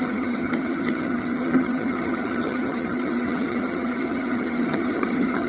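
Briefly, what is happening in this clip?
Steady hum and hiss of an old camcorder videotape soundtrack, with a few faint clicks scattered through it.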